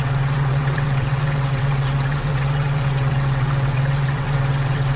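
Marinated chicken pieces simmering in their sauce in a pot on a gas burner: a steady bubbling sizzle over a low, even hum.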